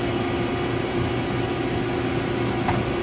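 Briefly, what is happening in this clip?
Powered-up Mazak QT 8 CNC lathe humming steadily.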